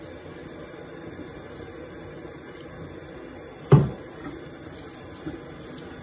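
Kitchen tap running in a thin stream into a stainless steel sink as hands are lathered and rubbed under it, with one sudden thump about three and a half seconds in.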